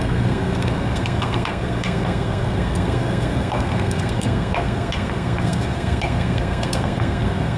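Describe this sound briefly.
Light, irregular clicks and ticks of a small hand driver turning and seating the wheel-cover screws of a plastic VMX 450 RC dirt bike rear wheel as they are tightened by hand, over a steady low hum.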